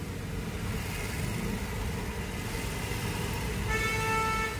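Steady street-traffic rumble. A vehicle horn sounds once, for just under a second, about four seconds in.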